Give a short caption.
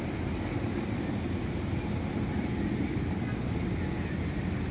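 Steady drone of a formation of helicopters flying overhead at a distance, rotor and engine noise blended into one continuous rumble.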